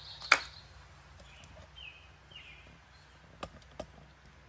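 A sharp click about half a second in and two lighter clicks near the end, over a low steady hum, with faint bird chirps in the background.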